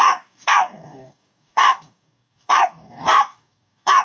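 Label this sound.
dog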